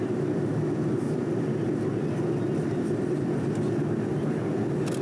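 Steady cabin noise of a Boeing 787-9 in cruise, heard from a window seat by the wing: an even, low rushing drone of airflow and GEnx engine noise.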